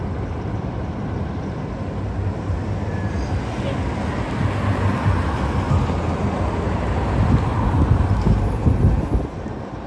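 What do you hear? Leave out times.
Fire engine's diesel engine running and building up as the truck pulls off.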